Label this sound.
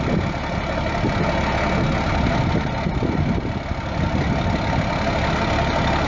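diesel engine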